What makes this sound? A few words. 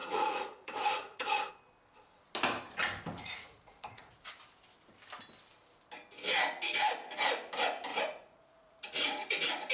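grinder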